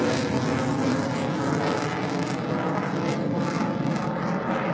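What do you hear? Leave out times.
Twin-engine F/A-18 fighter jet flying overhead: loud, steady jet noise with a ragged crackle running through it.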